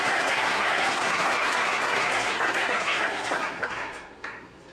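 Audience applauding, dense at first, then thinning and dying away over the last couple of seconds with a few last claps.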